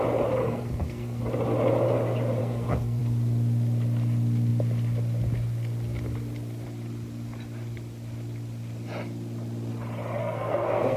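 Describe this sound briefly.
A steady low mechanical hum, like an idling engine or motor, holds one pitch throughout.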